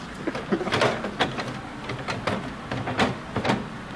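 A string of irregular sharp knocks and clicks, about eight in four seconds, the loudest about a second in.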